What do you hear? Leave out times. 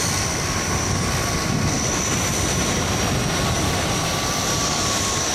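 An RC tricopter's three motors and propellers whining steadily in flight, the pitch wavering a little as it manoeuvres. Wind rumbles on the microphone underneath.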